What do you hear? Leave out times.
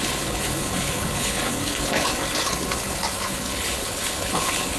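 Elbow macaroni and vegetables sizzling in a hot stainless steel pan as they are stirred with a perforated steel ladle.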